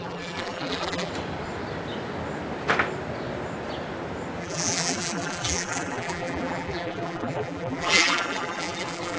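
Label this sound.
exhale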